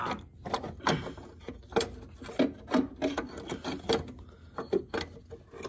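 Broken pieces of a cracked engine mount being wiggled and pulled by hand, giving irregular knocks and clicks, about one or two a second, as loose parts rattle against each other.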